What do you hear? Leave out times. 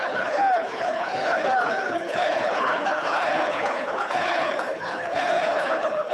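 A group of young men whooping, shouting and cheering together, many voices overlapping.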